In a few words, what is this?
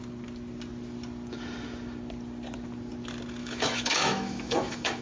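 sewing machine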